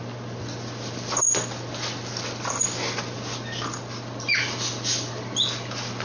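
Capuchin monkey giving short, very high-pitched squeaks: three sharp ones about a second and a quarter apart, each falling in pitch, then a few fainter, lower ones. A brief rustle comes near the end.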